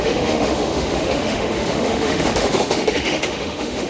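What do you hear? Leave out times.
Freight train cars (boxcars, autoracks, a tank car) rolling past at speed: a steady rumble with the clatter of steel wheels on the rails.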